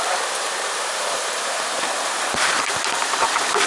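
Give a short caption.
Whitewater rushing through a river rapid, a steady hiss.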